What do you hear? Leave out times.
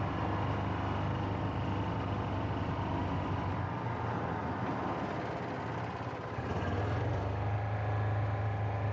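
Gator utility vehicle's engine running steadily while driving, with tyre and road noise underneath.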